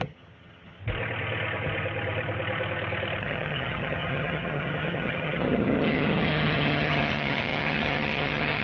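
Propeller airplane engine droning steadily, broken off briefly near the start; about five and a half seconds in its tone shifts lower and fuller.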